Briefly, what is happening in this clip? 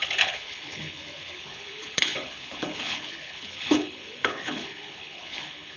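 Metal spoon scraping and knocking against a metal kadai in irregular strokes as cauliflower and chopped tomatoes are stirred, over a steady sizzle of the masala frying in oil.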